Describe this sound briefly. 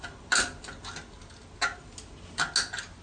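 Metal wire grabber tool clicking and scraping against the porcelain of a toilet drain as it is worked down the trap to grab a stuck object.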